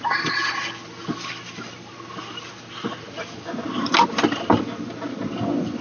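Hands rustling through long hair as it is gathered and smoothed into a ponytail, with a sharp click about four seconds in and a smaller one just after.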